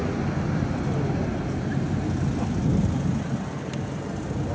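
Renault Espace car driving past in street traffic, engine and tyre noise rising to its loudest about two and a half seconds in, with no siren sounding.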